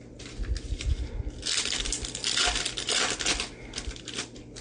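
A trading-card pack wrapper being torn open and crinkled as the cards are pulled out. It comes in a run of short rustling bursts starting about one and a half seconds in.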